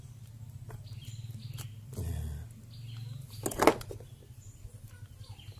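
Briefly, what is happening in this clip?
Small clicks and scrapes of needle-nose pliers and fingers working a new, tight-fitting carbon brush into an angle grinder's brush holder.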